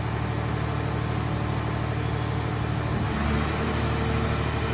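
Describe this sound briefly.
Scrap car baler's hydraulic power unit running steadily under load while the press works a car body.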